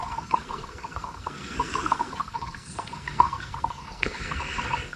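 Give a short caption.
Small backwoods creek trickling faintly, with a steady patter of tiny drips and splashes.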